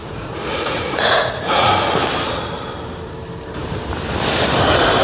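A person's slow, heavy breaths in and out, three of them, the last one long like a sigh.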